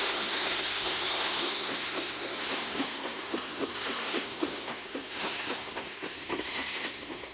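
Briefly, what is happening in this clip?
Two steam locomotives, LMS Black 5 No. 5025 and a smaller engine ahead of it, working a train past.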